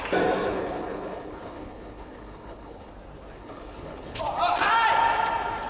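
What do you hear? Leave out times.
Badminton doubles rallies: sharp, irregularly spaced racket strikes on the shuttlecock and footwork thuds, with shoes squeaking on the court and voices now and then.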